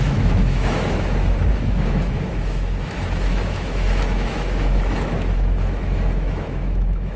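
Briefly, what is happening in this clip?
Heavy rain drumming on a semi-truck's cab and windshield, heard from inside the cab over a steady low drone.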